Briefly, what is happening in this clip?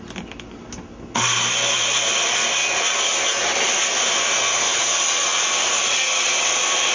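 Electric power saw cutting through the wall for a window opening, running steadily.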